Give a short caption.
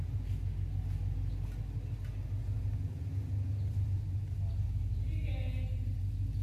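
Toyota 86's flat-four engine idling, a steady low rumble.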